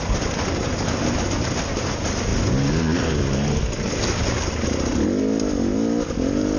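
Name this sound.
motorcycle engine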